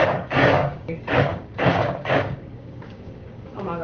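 Countertop blender pulsed in short bursts, about two a second, grinding ice and blackberries for a smoothie. The bursts stop about two and a half seconds in.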